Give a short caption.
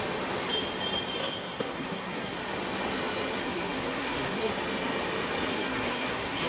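WAP7 electric locomotive and LHB passenger coaches of an express train passing at speed: a steady rumble and clatter of wheels on rail. A few brief high squeals, likely from the wheels on the curve, come part-way through.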